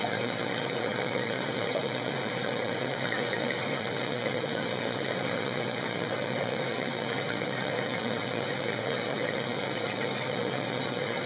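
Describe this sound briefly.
Aquarium pump and filtration running: a steady low hum with an even rush of moving water.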